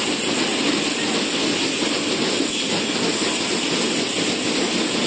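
Loud, steady, dense clatter of festival drumming with the din of a crowd close around.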